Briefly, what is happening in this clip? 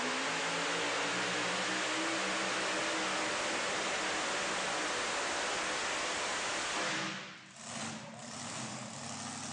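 Supercharged alcohol-burning engine of a modified 4x4 pulling truck, loud and steady at full throttle as it pulls down the track.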